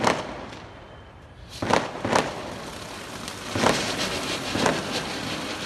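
Standard Fireworks 'Cheers' ground fountain firework, after two sharp clicks near the start, catches about one and a half seconds in and sprays sparks with a steady hiss. Sharp crackles and pops come about once a second.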